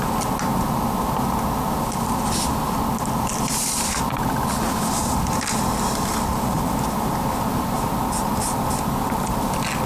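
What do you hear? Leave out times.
Freezer paper being slowly peeled off a rock.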